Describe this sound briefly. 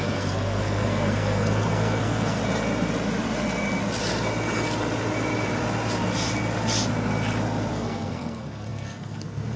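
Hidromek backhoe loader's diesel engine working, its revs rising and falling with the load.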